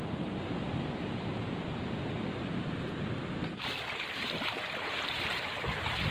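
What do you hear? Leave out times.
A steady low rushing noise of wind on the microphone and a nearby stream.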